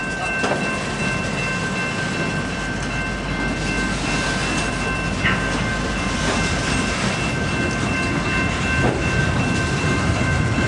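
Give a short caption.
Freight train cars rolling past at close range: a steady rumble of wheels on rail, with irregular clacks as the wheels cross the rail joints and a faint steady high-pitched ring above it.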